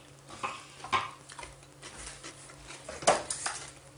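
A few light knocks and clicks against a quiet kitchen, the loudest a little past three seconds and another at the very end, as the cast-iron stovetop toastie maker is taken by its handles on the gas burner grate to be turned.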